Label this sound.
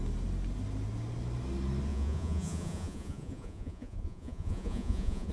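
fire truck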